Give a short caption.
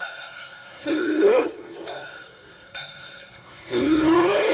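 Steam locomotive's chime whistle sounding four blasts, long, long, short, long: the grade-crossing signal as the train approaches a road crossing. Each blast slides up in pitch as it opens, and a bell rings steadily underneath throughout.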